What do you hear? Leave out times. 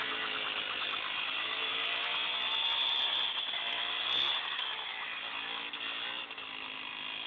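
MZ two-stroke motorcycle engine in a homemade quad bike, running and revving up and down over and over.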